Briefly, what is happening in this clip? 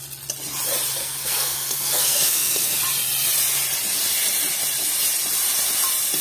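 Spinach sabji sizzling in a kadhai while a metal spatula stirs it, knocking and scraping against the pan now and then.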